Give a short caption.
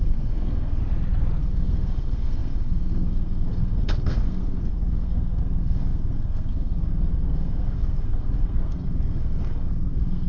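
Steady low rumble of wind on the camera microphone aboard a small open boat at sea.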